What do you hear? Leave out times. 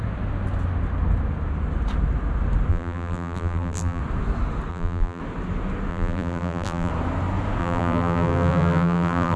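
Road traffic.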